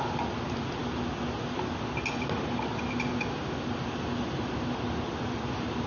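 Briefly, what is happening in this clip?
Steady air-handling hum with a low tone, and a few small metallic clicks and clinks from handling a hand pressure calibration pump and gauge fittings.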